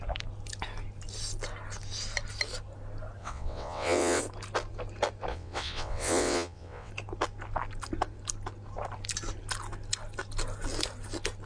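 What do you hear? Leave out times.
Close-miked eating of noodles and enoki mushrooms: steady chewing with many small wet clicks and crunches, broken by several longer slurps. A steady low hum runs underneath.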